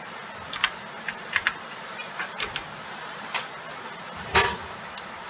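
Irregular light clicks and taps of a computer mouse and keyboard being worked, with one louder knock late on, over a steady background hiss.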